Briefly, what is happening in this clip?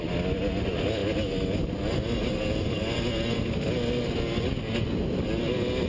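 KTM 250 SX two-stroke single-cylinder motocross engine under riding load, its pitch rising and falling as the throttle is worked across rough ground.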